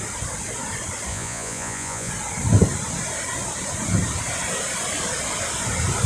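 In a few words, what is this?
waterfall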